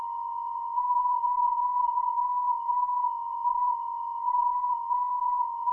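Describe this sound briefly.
Television test-card line-up tone: one steady, unbroken pure tone played with colour bars, the signal that the channel is off air for a technical break.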